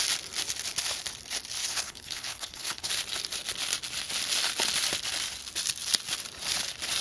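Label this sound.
plastic bag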